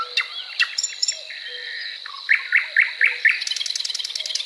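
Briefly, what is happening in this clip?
Nightingale singing in varied phrases: rapid series of loud clicks, whistled notes and buzzy rattles, with short pauses between phrases.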